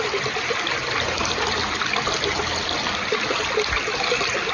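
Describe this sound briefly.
Shallow river water trickling steadily over rocks.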